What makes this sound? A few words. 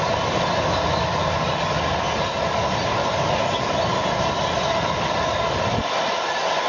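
train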